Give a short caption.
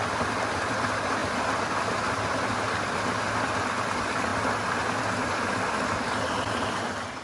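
Small forest stream splashing where a little cascade pours off a rock ledge into a shallow pool.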